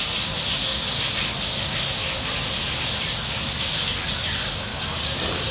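Steady, even hiss of background noise with no clear events in it.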